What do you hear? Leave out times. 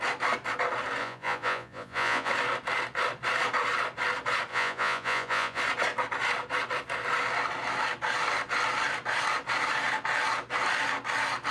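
Diamond paddle hone scraping back and forth along the steel blade of a guillotine paper cutter in quick, even strokes, sharpening the edge by hand.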